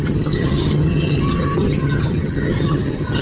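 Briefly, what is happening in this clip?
Wet eating sounds: chewing and lip-smacking on soft khichdi, with fingers squishing and mixing the rice on a steel plate, giving scattered clicks and smacks.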